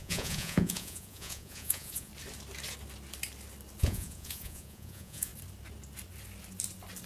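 Knife blade scraping and crunching into the tough, knobbly skin of a raw elephant foot yam on a wooden cutting board, quiet, with scattered small clicks. A soft knock about three and a half seconds in comes as the yam is turned on the board.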